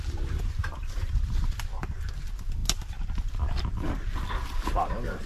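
Amphibious ATV engine running at idle, a steady low hum with scattered light clicks and knocks over it.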